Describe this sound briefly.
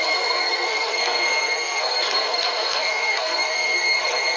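Hydraulic forging press running while it squeezes hot bloom steel: a steady high whine over a hiss.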